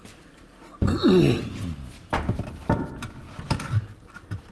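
Wooden boards handled against a wall. About a second in comes a loud scrape with a falling pitch, followed by several sharp knocks of wood on wood and wall.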